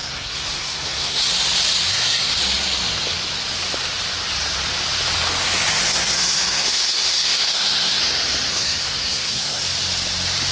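Cars passing on a wet, slushy street: tyre hiss that swells about one and a half seconds in and again several times, over a low engine hum.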